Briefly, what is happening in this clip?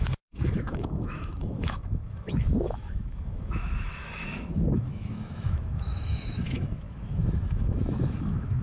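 Wind buffeting the microphone, a steady low rumble.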